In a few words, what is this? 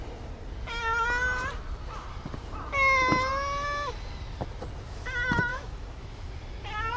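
cat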